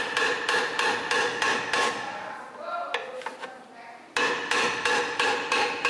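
A small sledgehammer strikes rapidly at a seized rear brake drum on a 1970 VW Variant while a large screwdriver levers between the drum and the backing plate, working loose brake linings that are stuck to the drum. The metallic strikes come about three a second and ring after each blow. They break off for about two seconds midway, with a few lighter knocks in between, then resume.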